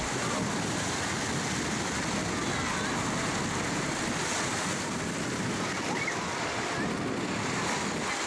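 Sea surf in the shallows: small waves washing in as a steady rushing noise, with faint voices of people in the water.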